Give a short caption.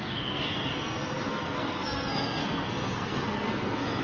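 Steady outdoor background noise.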